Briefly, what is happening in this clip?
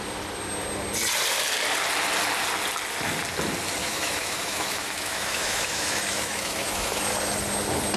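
Sliced bitter gourd going into hot oil in an iron kadhai and deep-frying.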